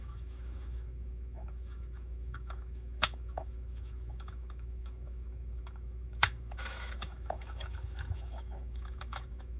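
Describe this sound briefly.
Plastic Lego bricks being handled and pressed together: sharp separate clicks at uneven intervals.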